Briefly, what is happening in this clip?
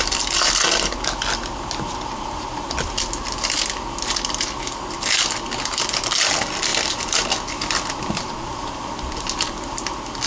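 Trading-card packaging being torn open and crinkled by hand: faint, short, scattered rustles and crackles, with a few louder clusters.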